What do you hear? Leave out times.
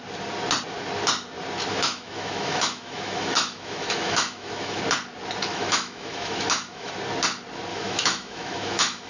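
Blacksmith's hand hammer striking a red-hot iron bar on an anvil in a steady rhythm of blows.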